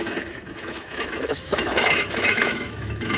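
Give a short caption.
Bicycle rattling and clinking as it rolls fast downhill over a rough, rutted dirt track, loose metal parts jangling with each bump.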